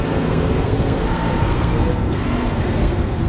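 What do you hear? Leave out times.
Super Late Model race car's V8 engine at racing speed, heard from inside the car.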